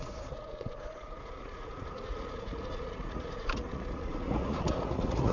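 Alta Redshift MXR electric dirt bike under way on a rough dirt trail: a steady whine from the electric motor and drive that drifts slightly in pitch with speed, over the rumble of tyres on loose ground. Sharp knocks and rattles come as the bike goes over bumps, heaviest past the middle.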